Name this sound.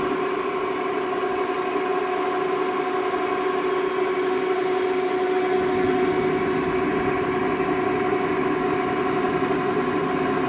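mixer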